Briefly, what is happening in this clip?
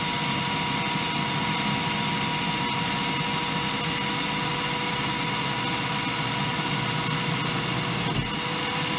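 Greenpower car's electric motor running its belt and gear drive on the bench, a bit noisy: a steady whine over mechanical rattle.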